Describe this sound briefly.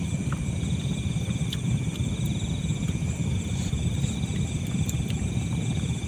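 Insects, crickets or similar, calling.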